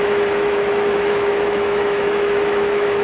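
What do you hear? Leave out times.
A steady electrical hum at a single pitch over tape hiss, with a few faint clicks and low knocks.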